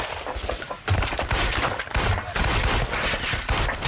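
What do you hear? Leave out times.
Dense battle gunfire: many shots in rapid, overlapping volleys with heavy low thuds, starting suddenly out of silence and running on without a break.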